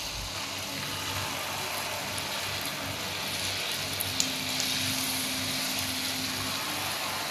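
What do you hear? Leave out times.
Jalebi batter frying in hot oil in a frying pan: a steady sizzling hiss as fresh spirals of batter are piped into the oil.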